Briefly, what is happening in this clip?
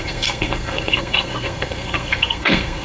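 Close-miked chewing of lobster claw meat, with soft irregular mouth noises and a few sharper wet smacks.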